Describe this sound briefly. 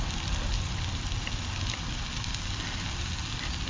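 Small gas-canister camping stove burning steadily under a pan of bacon and black pudding: an even hiss with the light sizzle of the frying meat and a few faint ticks.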